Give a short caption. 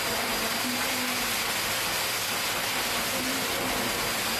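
High-velocity dog blower (grooming dryer) running steadily: a loud rush of air through the hose with a high motor whine, used to blow the dead undercoat out of a spitz-type dog's coat.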